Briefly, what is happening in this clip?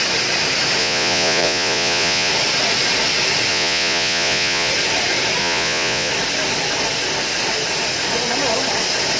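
Borewell being flushed with compressed air from a truck-mounted compressor, which drives silty water up and out of the well: a loud, steady rushing hiss over an engine drone.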